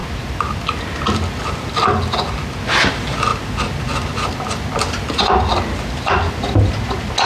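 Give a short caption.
Small metal clicks and scrapes as a screwdriver and a tiny screw are worked into the breaker plate of a distributor. They come at irregular intervals.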